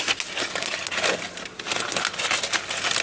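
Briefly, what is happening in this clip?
Aluminium foil being folded and crimped by hand into a packet, crinkling irregularly.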